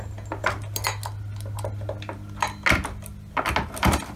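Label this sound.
saw chain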